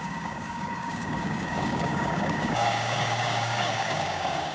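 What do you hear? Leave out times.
Thermomix food processor running at blending speed, puréeing gazpacho vegetables and bread: a steady motor whine over churning liquid.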